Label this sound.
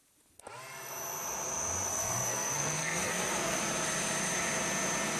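lathe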